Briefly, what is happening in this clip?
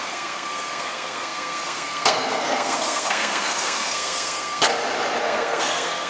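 Die forging hammer striking a red-hot billet: a series of heavy, unevenly spaced blows, with bursts of hiss between them, over the machine's steady running hum and high whine.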